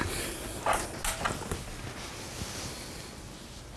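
A sharp click of a switch being flipped a little over a second in, with a softer knock just before it and faint handling noise around it.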